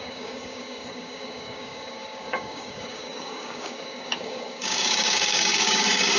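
Wood lathe running with the bowl spinning and no cut being taken: a faint, steady motor hum with a few light clicks. About four and a half seconds in, a much louder, dense sound swells up and takes over.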